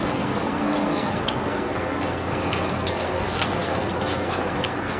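Kittens eating dry kibble from a plate: many small, irregular crunches and clicks as they chew and nose through the pellets.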